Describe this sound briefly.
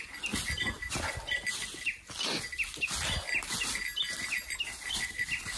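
Birds chirping over and over in the woods.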